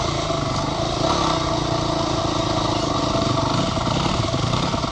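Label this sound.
dirt bike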